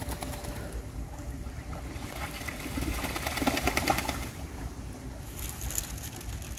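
Mallard ducks splashing as they bathe and dabble in pond water. A burst of splashing swells about two and a half seconds in, followed by lighter spattering of droplets near the end.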